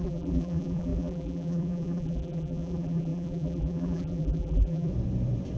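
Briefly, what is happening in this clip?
Airliner cabin noise while taxiing after landing: a steady low rumble, with the even hum of the jet engines at idle running through it.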